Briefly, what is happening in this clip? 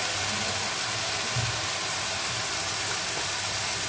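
Rice frying lightly in oil in an open pressure cooker: a steady sizzling hiss.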